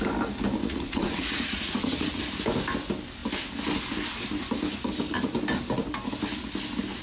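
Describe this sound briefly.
Udon noodles with egg and onion sizzling in a carbon-steel wok while a stainless steel ladle stirs and scrapes them, with frequent quick clinks of the ladle against the wok.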